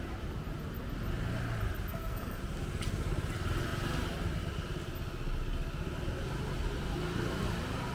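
Low-speed street traffic: cars and a delivery motor scooter passing close by, engines running. A short sharp click about three seconds in.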